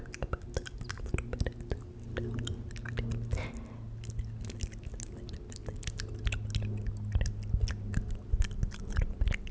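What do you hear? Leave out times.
Close-miked ASMR mouth sounds: wet lip smacks and clicks, mixed with the clicks and taps of a lip-gloss tube and wand being pumped and handled right at the microphone. A dense, uneven run of sharp clicks goes on throughout, over a low, steady hum in the first two-thirds.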